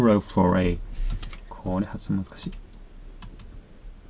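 A short stretch of speech, then a scatter of light computer mouse and keyboard clicks.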